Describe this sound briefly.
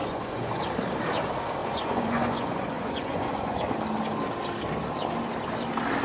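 Water sloshing and splashing as a young polar bear swims and paddles in a pool, over a steady rush of water, with many small splashes and drips.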